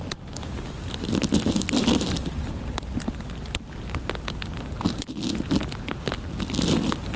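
Close rustling and crinkling, in short spells about one and a half seconds in, around five seconds in and near the end, with a handful of sharp clicks between them.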